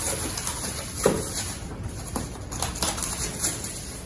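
Packaging being handled: a plastic parts bag rustling and cardboard boxes bumping on a workbench, with a few short knocks, the loudest about a second in.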